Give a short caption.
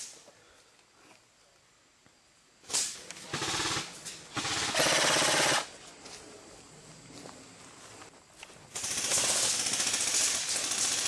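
Airsoft rifle firing on full auto: a short burst.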